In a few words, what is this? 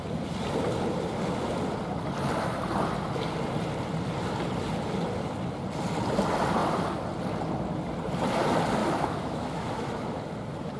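ocean waves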